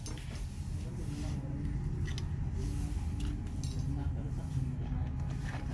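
Light clicks and rattles of speaker wires and a wire clip being handled and attached to a loudspeaker driver's terminals, over a low steady rumble.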